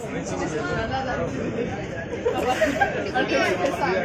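People's voices talking, the words indistinct, starting just after a brief drop-out at the very beginning.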